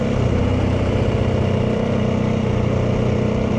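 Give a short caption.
Yamaha 450 dirt bike's single-cylinder four-stroke engine running at a steady, even pitch while riding along.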